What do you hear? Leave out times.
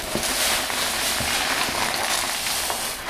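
Large soft sponges full of dish-soap foam squeezed by hand: wet squelching and a dense crackle of popping suds.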